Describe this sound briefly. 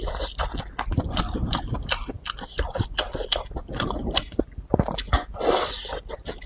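Close-miked chewing of mouthfuls of rice noodles and rice: a dense, irregular run of wet smacks and crunchy clicks.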